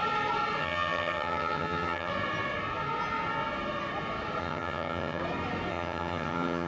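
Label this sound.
siren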